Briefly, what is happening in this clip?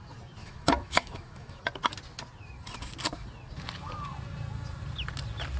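Kitchen knife chopping through lemongrass stalks onto a wooden cutting board.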